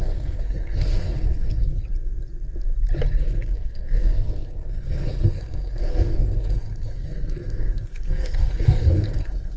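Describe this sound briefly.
Muffled water sloshing and bubbling picked up by a camera underwater, mostly a low rumble with scattered crackles.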